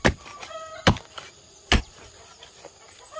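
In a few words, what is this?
digging tool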